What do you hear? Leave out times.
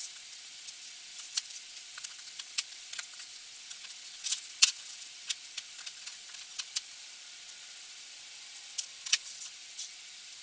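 Books being handled, set down and slid onto a bookshelf: scattered light knocks and clatters at irregular times, over a faint steady hum.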